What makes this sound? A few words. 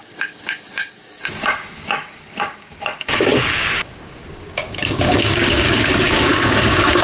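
knife chopping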